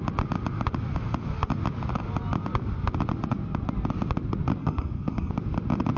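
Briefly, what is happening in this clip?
Aerial fireworks display in its finale.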